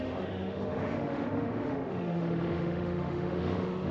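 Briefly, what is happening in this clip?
Off-road race car engines revving hard, their pitch climbing and dropping again and again.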